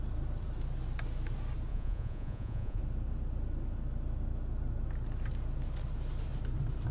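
Lada Granta's 1.6-litre four-cylinder engine idling steadily, heard inside the cabin as a low, even hum, with a few faint clicks.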